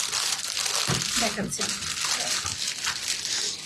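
Clear plastic packaging bag crinkling steadily as it is handled and opened.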